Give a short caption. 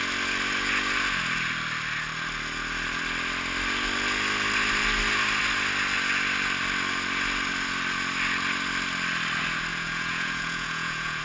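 KTM enduro motorcycle's engine, ridden and heard from a helmet camera, its pitch rising and falling again and again with throttle and gear changes.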